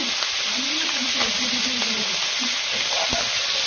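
Small catfish frying in hot oil in a steel kadai: a steady sizzle with a few faint crackles. It cuts off abruptly at the end.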